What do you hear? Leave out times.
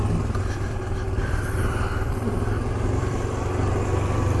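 Single-cylinder four-stroke engine of a 2008 Yamaha Grizzly 450 ATV running at a steady pace while it is ridden.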